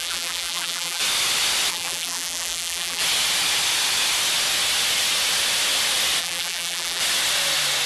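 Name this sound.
angle grinder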